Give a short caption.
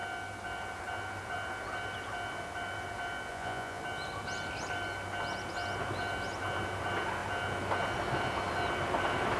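Steady ringing tone with overtones from a level-crossing alarm.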